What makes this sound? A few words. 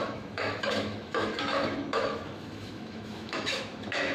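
ladle stirring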